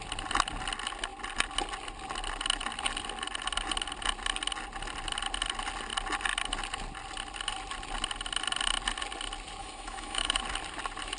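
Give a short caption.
Mountain bike rolling over a dirt and gravel forest road: a steady rumble of tyres and bike rattle, with sharp knocks now and then as it hits bumps.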